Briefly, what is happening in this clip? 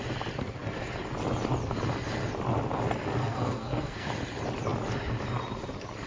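Wind buffeting the microphone of a bike-mounted camera, over the rolling crackle and rattle of a mountain bike riding a dirt singletrack.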